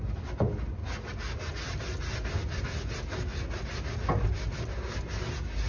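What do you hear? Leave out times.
Scrubbing pad rubbing back and forth against the metal interior of a toaster oven in rapid strokes.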